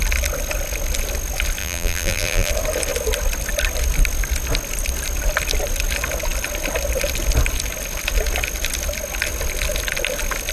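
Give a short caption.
Muffled underwater water noise picked up by a submerged camera.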